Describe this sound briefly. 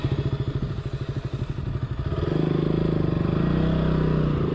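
Motorcycle engine revving hard under load.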